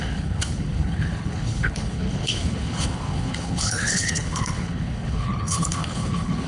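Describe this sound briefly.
Plastic airsoft pistol being handled in the hands: scattered light clicks and taps, a few at a time, over a steady low background hum.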